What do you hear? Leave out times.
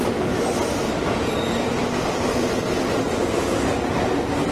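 JR West 221 series electric train pulling out of the platform and passing close by: the noise of its wheels and motors, with a hum that rises slowly in pitch as it accelerates.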